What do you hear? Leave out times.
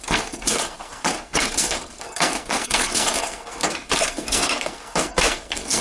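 Boxing against a Universal Punch Back machine with a heavy bag: a fast, continuous run of knocks and slaps as gloves hit the bag and the machine's padded punch arms swing in and strike the boxer's gloves and guard.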